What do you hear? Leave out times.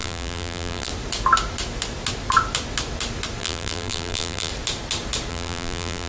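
A flat paintbrush loaded with paint tapped against a clear plastic stick to flick paint splatters, making sharp clicks. There are a few scattered taps.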